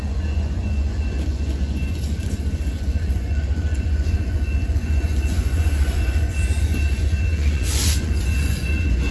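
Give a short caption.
Union Pacific diesel locomotive's multi-tone air horn sounding for a grade crossing.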